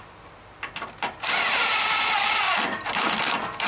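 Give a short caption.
Cordless impact driver driving a long 10 mm bolt into the plastic condenser fan shroud.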